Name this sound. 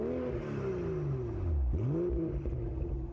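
car exhaust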